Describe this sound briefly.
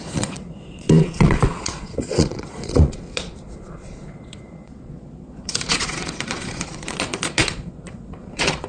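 Unboxing handling noise: the plastic protective wrap on a new iPad Air being picked at and peeled, crinkling and tearing in long rustling stretches. Between them, cardboard box parts slide and knock in sharp taps.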